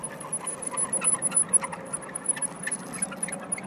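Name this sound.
model train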